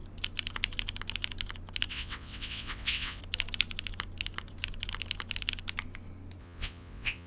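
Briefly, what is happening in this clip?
Fast typing on a Keychron Q3 gasket-mount keyboard with lubed Cherry MX Black Hyperglide linear switches, an aluminium plate and no foam, fitted with ABS white-on-black Yongqiu keycaps.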